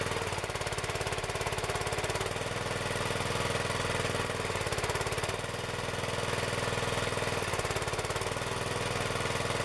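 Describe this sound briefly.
Small engine of a homemade mini tractor running steadily.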